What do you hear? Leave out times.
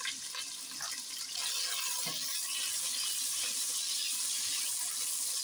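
Sliced onions, green chilies, ginger and garlic sizzling and frying in hot oil in a stainless steel pot, with a spatula scraping and tapping against the pot.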